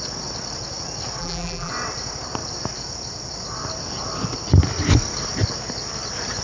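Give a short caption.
Steady, high-pitched drone of a chorus of forest insects.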